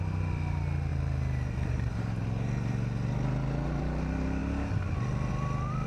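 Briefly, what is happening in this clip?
Royal Enfield Super Meteor's 648cc parallel-twin engine running while the motorcycle is ridden.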